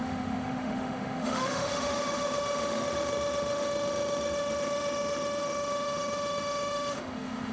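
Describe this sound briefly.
Cincinnati 750-20 VerciPower CNC mill's X-axis table feed drive whining as the table traverses, over a steady machine hum.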